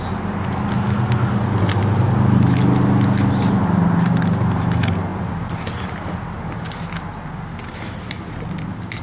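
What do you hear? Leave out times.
Small clicks and crackles of fingers picking grit and debris out of a rubber-coated boot sole's treads.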